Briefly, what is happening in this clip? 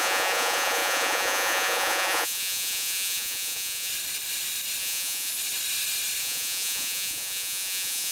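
Bandsaw ripping a laminated wooden paddle blank.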